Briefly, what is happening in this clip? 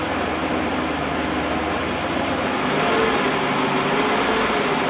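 1992 Ford Explorer's 4.0-litre V6 idling, a steady running hum with a faint wavering tone, heard from inside the vehicle.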